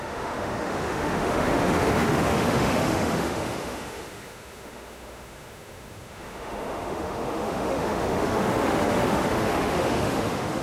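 Sea waves breaking on a beach: two waves about seven seconds apart, each swelling up over a couple of seconds and falling away.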